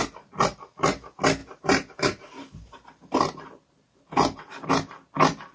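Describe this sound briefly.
Large tailor's shears cutting through black fabric.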